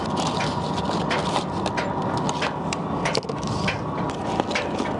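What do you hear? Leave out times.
Steady running noise of a fishing boat at sea, with many irregular sharp clicks and knocks over it.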